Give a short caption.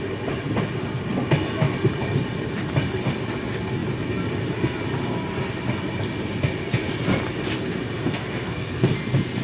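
Train running along the track, heard from on board: a steady rumble of wheels on rail with a continual clickety-clack of clicks from the rail joints.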